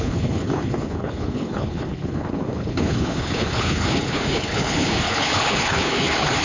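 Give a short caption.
Freefly Alta 8 octocopter's eight propellers whirring as it flies low and comes down to land, the pitch wavering up and down as the motors speed up and slow.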